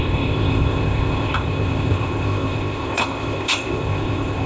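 A steady low machine hum with three short, sharp clicks; the two loudest come close together about three and a half seconds in.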